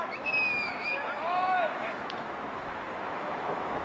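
Players shouting to each other across a sports field during a training drill, with a long high call and then a shorter rising-and-falling call in the first two seconds. A single sharp smack comes a little after two seconds, over a steady outdoor hiss.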